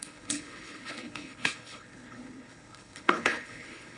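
Cardboard graphics-card retail box being handled and turned over, with scattered light taps and scrapes, then a louder double knock a little over three seconds in as it comes to rest on a stone worktop.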